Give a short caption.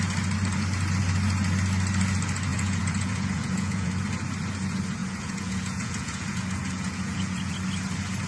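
Rice combine harvester's engine running steadily as the machine harvests, a constant low hum with a hiss above it.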